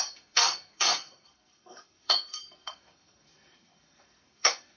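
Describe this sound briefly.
Hammer blows on a steel punch against a cast aluminum push mower flywheel: sharp metallic clinks in quick groups of two to five, with pauses between, driving the magnet out through the aluminum.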